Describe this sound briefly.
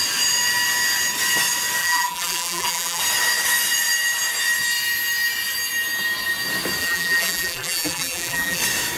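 Freight cars rolling slowly past on a curve, with the wheel flanges squealing in several high, steady tones against the rail.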